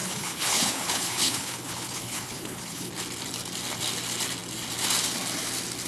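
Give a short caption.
Thin clear plastic sheet crinkling and rustling as it is handled and wrapped around the neck.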